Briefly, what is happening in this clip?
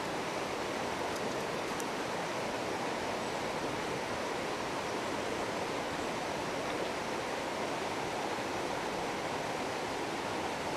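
River rapids: a steady rush of water flowing over rocks.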